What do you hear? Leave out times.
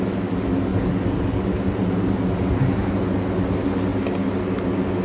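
Large electric box fan running with a steady hum and rush of air.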